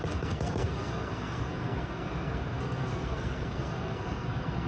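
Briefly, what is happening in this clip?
Steady low room hum.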